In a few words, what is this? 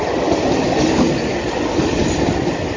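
train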